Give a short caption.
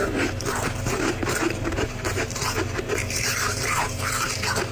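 Powdery freezer frost being scraped and crunched: a dense, continuous crackling scrape of ice crystals.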